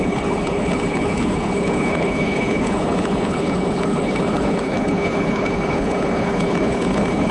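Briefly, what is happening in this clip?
Aircraft engine running steadily, heard from on board: a loud, constant drone with a high whine held at one pitch.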